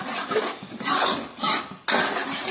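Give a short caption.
Steel ladle stirring and scraping spice masala around a metal cooking pot, in repeated scrapes and clicks against the pot.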